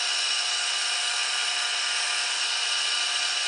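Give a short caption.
Milling machine spindle running steadily with an end mill, a steady multi-tone whine.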